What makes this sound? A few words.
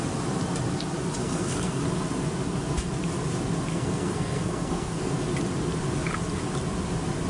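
cat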